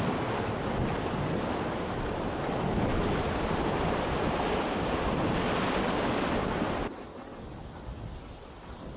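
Rushing river water with wind buffeting the microphone, a loud gusty hiss that drops suddenly to a much quieter one about seven seconds in.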